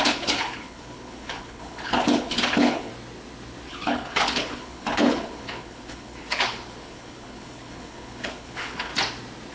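Pileated woodpecker pecking and striking at its reflection in patio window glass: irregular sharp taps and knocks, some single and some in quick clusters, the loudest about five seconds in.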